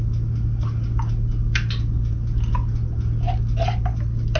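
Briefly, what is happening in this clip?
A spoon scooping thick blackberry pie filling out of a glass jar and dropping it into small pie shells, making scattered light clicks, scrapes and wet squelches. A steady low hum runs underneath.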